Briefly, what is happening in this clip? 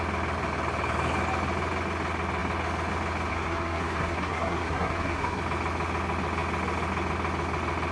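Sonalika Tiger diesel tractor engine idling steadily.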